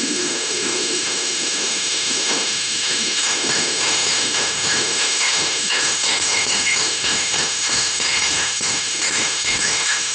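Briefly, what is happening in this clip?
Beef and bean sprouts sizzling steadily on a hot flat-top hibachi griddle.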